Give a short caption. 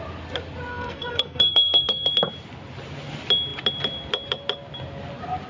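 Metal spoon clinking rapidly against the inside of a drinking glass as liquid is stirred, each strike ringing briefly.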